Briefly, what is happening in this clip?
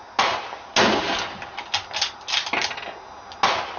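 French MAS 36/51 bolt-action rifle in 7.5 French being fired in quick succession, several sharp shots each with a ringing tail. A quick run of smaller sharp clacks falls between the later shots.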